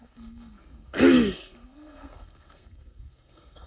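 A single short, loud vocal outburst from a person, falling in pitch, about a second in, between stretches of faint talk.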